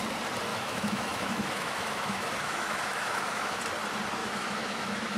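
Model train running past on its track: a steady rumble of wheels on rail with a low motor hum, swelling as the coaches pass closest about halfway through.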